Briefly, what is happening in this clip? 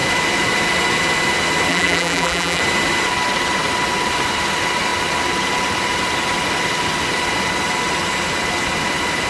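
Steady turbine whine and engine rush of an aircraft in flight, heard from on board, with a fixed high-pitched tone over it.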